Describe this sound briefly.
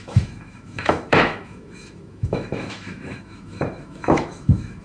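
Wooden rolling pin working dough on a wooden chopping board: irregular wooden knocks and clunks as the pin and board bump together, with faint rubbing between them.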